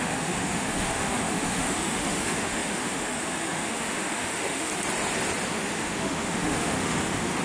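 Sea surf washing in at the shoreline: a steady, continuous rushing of water.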